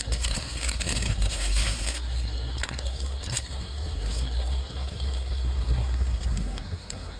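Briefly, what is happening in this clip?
Large pot of broth at a steaming boil as noodles go in and are stirred.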